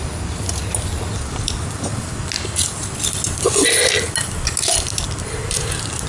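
Light clicks and clinks of cooking utensils and food being handled, with a louder scraping, rustling stretch about four seconds in.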